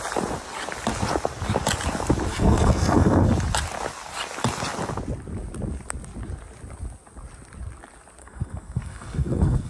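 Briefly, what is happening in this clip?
Splitboard being skinned uphill in deep powder: the climbing skins swish over the snow in a steady stride rhythm, with sharp clicks of pole plants and the bindings.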